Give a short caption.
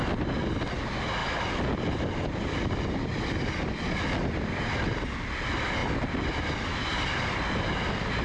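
Diesel-hauled coal train: a steady low locomotive engine rumble.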